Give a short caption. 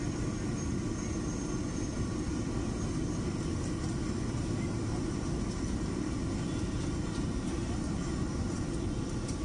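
Steady, loud low rumble.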